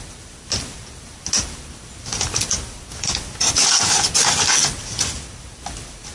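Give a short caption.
Hands handling a foamboard model revolving door with craft-stick parts: scratchy rubbing and irregular small clicks and taps of foamboard against foamboard and wood.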